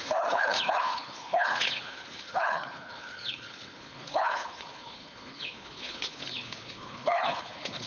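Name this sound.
dog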